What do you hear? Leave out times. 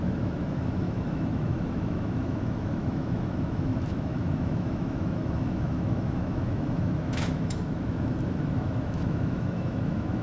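Steady low roar of a glassblowing glory hole's gas burner, with a few sharp metallic clinks of the steel punty rod against the bench.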